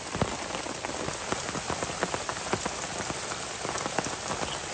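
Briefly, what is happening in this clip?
Heavy rain falling steadily, with many sharp individual drop hits close by.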